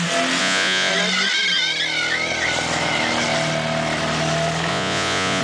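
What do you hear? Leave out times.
BMW E30 spinning donuts: its engine revs rise and fall again and again while the rear tyres spin, smoke and squeal on the tarmac, loud throughout.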